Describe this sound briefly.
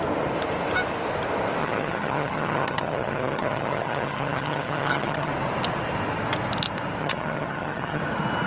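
Airbus A380's Rolls-Royce Trent 900 jet engines running steadily as the airliner lands.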